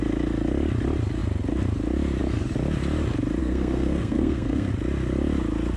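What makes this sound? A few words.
dirt bike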